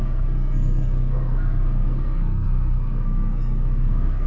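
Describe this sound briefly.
Car engine and road noise while driving slowly in city traffic.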